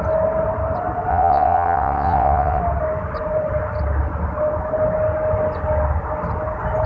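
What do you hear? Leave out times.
A siren sounding as one wavering tone that slowly rises and falls.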